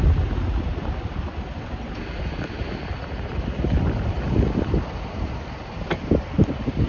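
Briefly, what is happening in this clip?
Wind buffeting the microphone over the road noise of a slowly driving vehicle, heard from inside the cab.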